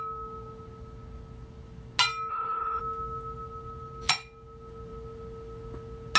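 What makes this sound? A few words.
turntable platter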